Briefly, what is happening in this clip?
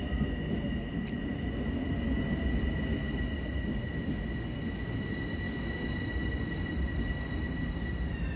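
A train running past with a steady rumble of wheels on the rails and a high whine of several pitches.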